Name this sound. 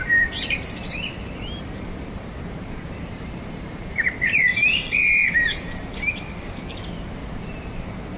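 bird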